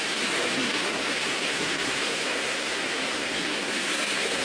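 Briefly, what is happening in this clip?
Soft, small sea waves washing up onto a sandy beach.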